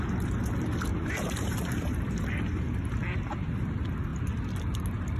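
Mallard ducks dabbling for food in shallow water, with a few short quacks between about one and three and a half seconds in, over a steady low rumble.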